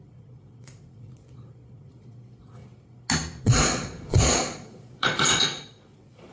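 Cobbler's hammer striking a steel hand setter about five times in quick succession, with a sharp metallic ring, setting a belt snap's cap onto its socket on a granite countertop. Brief handling of the leather follows.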